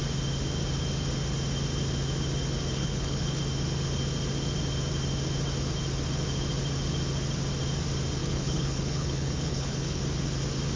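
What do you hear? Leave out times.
Helicopter in flight.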